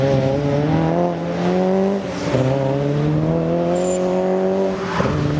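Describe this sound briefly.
Subaru Justy AWD hatchback's engine driven hard on a circuit: its note climbs again and again, dropping back between climbs as the driver shifts or lifts for the corners.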